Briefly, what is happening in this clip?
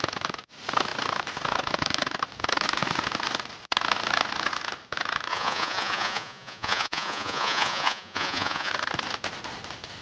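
Rapid, repeated hammer blows on sheet steel clamped between wooden boards in a bench vise, in a run of short bursts that stop and start abruptly.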